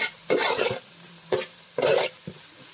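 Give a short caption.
Metal ladle scraping and stirring chopped vegetables around a wide aluminium pan in quick, irregular strokes, over a faint sizzle of the vegetables stir-frying in hot oil.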